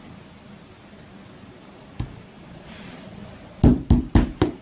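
A run of about eight sharp knocks on a tabletop, coming faster and faster, near the end, after a single faint click about two seconds in.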